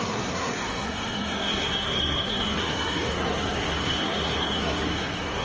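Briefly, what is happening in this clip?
Steady, loud factory machinery noise in a forge shop handling red-hot steel: an even rushing din with a faint steady hum, running unbroken.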